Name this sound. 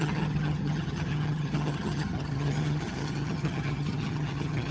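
motorcycle engine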